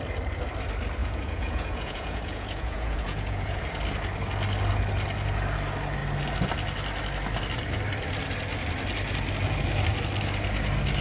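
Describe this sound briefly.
HO-scale model train running along its track, heard from a camcorder riding on one of its wagons: a steady whirr of the small locomotive motor and wheels rolling on the rails, rising and falling a little, with occasional light clicks.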